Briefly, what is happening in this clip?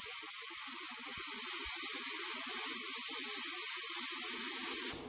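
SR S15 class steam locomotive standing with its safety valves blowing off.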